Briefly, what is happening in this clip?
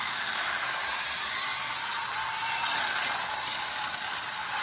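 Battery-powered plastic toy trains running laps on plastic track: the small motors and gears make a steady grinding whir and the wheels rattle. The sound swells and fades a little as the red Cars-themed train circles past.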